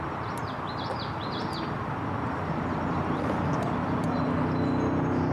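A small bird chirping, a quick run of about half a dozen short high chirps about half a second in, over steady outdoor background noise, with a faint low hum growing near the end.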